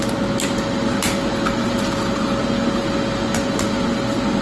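Steady hum of an air fryer's fan running as it preheats. A few faint light clicks sound as eggs are cracked and handled over a plastic mixing bowl.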